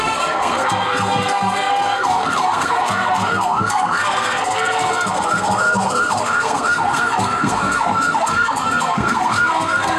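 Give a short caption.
Ambulance siren in a fast yelp.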